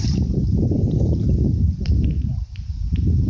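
Breeze buffeting the microphone: a loud, steady low rumble with a few faint ticks about halfway through.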